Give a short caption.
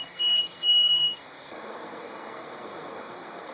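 Electric piezo buzzer run off a homemade five-cell lemon-juice battery, sounding a single high steady tone keyed on and off by hand in Morse code, meant as the amateur-radio CQ call.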